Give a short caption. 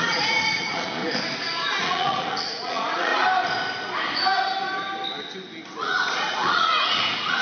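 Basketball being dribbled on a hardwood gym floor amid shouting children's and adults' voices, echoing in a large hall.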